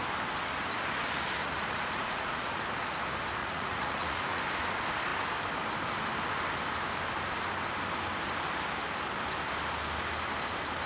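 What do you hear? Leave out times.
A low steady hum.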